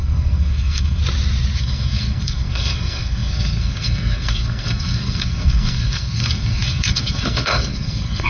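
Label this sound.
impact wrench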